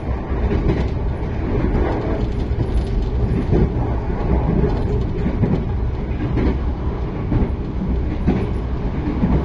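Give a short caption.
Passenger train in motion, heard from inside the carriage: a steady, loud rumble of wheels running on the rails, with faint clacks.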